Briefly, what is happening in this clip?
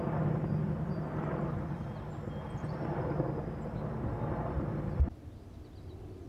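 Wind buffeting the microphone with birds chirping over an open meadow.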